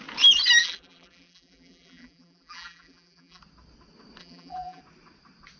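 A bird's loud, rapidly warbling high-pitched call, lasting about half a second, near the start, over a steady high-pitched whine. Later comes a shorter call or rustle, then a run of faint ticks.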